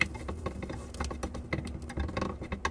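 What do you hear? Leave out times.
Grated garlic sizzling as it browns in hot oil in a skillet.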